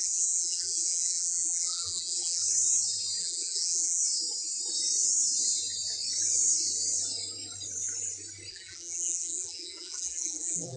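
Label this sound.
cicada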